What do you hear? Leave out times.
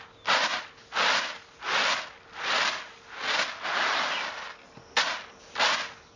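Dried black-eyed peas being winnowed on a woven bamboo tray.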